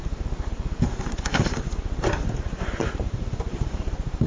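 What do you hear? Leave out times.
Scattered taps, knocks and light rustles of hands handling a glue bottle and a paper tube on a tabletop close to the microphone.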